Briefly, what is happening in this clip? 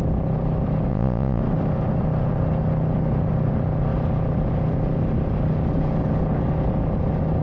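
Kawasaki Versys 650's parallel-twin engine running at a steady cruise, its pitch holding even, with wind rushing over the microphone.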